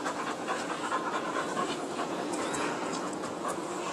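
Young American Pit Bull Terrier panting.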